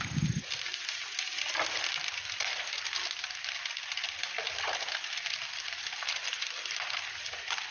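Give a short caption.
Wood fire crackling and popping irregularly in the firebox of a wood-fired kiln.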